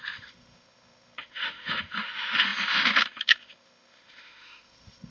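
Dry chicken snacks being scooped from a plastic bucket and scattered onto the ground, heard as a rattling hiss twice: briefly at the start, then longer from about one and a half to three and a half seconds in, ending with a sharp tap.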